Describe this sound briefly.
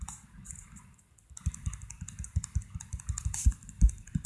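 Quick light tapping and rubbing on a tablet touchscreen as a brush is dabbed on, many small ticks in a row.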